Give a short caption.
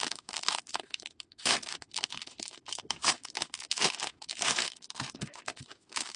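Plastic wrapping crinkling and tearing, with irregular rustling and cracks, as a sealed box of 2014 Topps Tier One baseball cards and its pack are unwrapped and opened.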